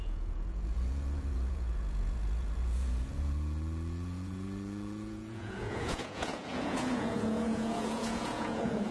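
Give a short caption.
Car engine running and revving.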